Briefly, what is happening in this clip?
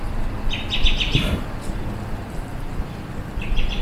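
Songbirds chirping, with short calls and quick trills repeating, over a low steady hum.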